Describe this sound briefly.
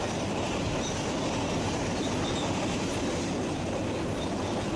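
Covered hopper cars of a unit phosphate train rolling past at speed: a steady, loud rumble of steel wheels on rail with clickety-clack from the wheels.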